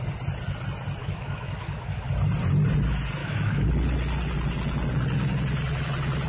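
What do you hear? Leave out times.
Isuzu Deca six-wheel dump truck's diesel engine running.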